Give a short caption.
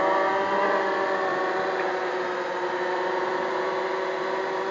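Motors and propellers of a Ideafly MARS 350 quadcopter circling overhead, a steady multi-toned buzzing whine.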